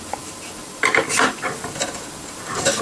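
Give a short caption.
Long screwdriver turning a tower CPU cooler's mounting screws: faint, irregular metallic clicks and scrapes, a few at a time.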